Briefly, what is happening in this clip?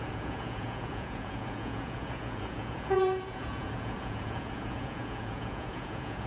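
V/Line VLocity diesel multiple unit running alongside the platform.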